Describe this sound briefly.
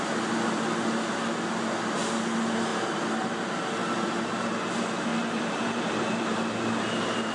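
New York City Subway F train pulling out of an underground station: a loud, steady rumble of wheels and motors as the cars pass close by, with a faint high whine stepping up in pitch as the train gathers speed.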